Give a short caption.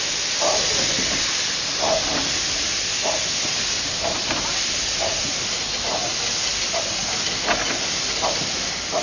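15-inch gauge steam locomotive pulling its train away, steam hissing loudly from the cylinder drain cocks under quickening exhaust beats.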